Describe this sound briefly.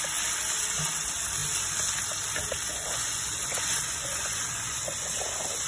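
Steady hiss of quinoa and vegetables frying in a pan while a wooden spatula stirs them.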